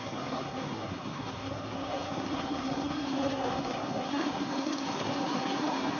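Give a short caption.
Bench drill press running with a half-inch drill bit boring through metal, a steady mechanical grinding and whirring.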